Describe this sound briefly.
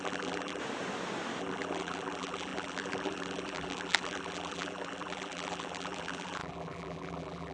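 Dewatering discharge water pouring down an open-pit mine's rock walls in a steady rush.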